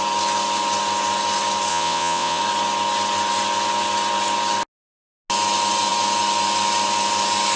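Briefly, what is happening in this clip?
Small Clarke lathe running with a steady whine while abrasive paper is held against the spinning metal tube bender die, adding a loud hiss.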